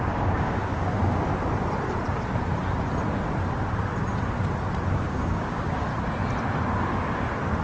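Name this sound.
ambient noise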